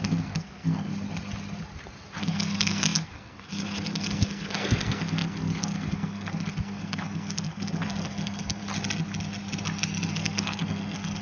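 Electric arc welding: tack welds going onto the steel pipe frame of a tin shed, heard as a steady hum with a dense crackle from the arc. The arc stops and starts a couple of times in the first few seconds, then burns steadily.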